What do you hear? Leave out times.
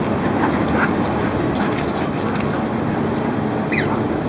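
Two play-fighting dogs, a saluki type and a German shepherd type, giving a few short high yips that fall in pitch, over a steady background hiss.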